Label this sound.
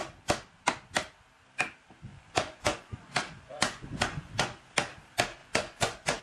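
hammering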